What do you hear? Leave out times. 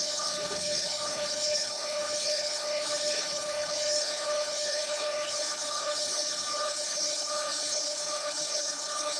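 CNC router spindle running with a steady high whine while its carving bit cuts into a wooden board, with a constant rasping noise from the cut.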